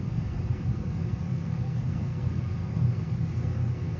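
Steady low background rumble of room noise, with no distinct events.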